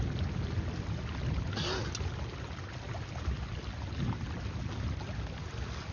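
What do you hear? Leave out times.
Muddy rainwater runoff pouring over a small earthen ledge on a dirt road, a steady rushing splash with a low rumble.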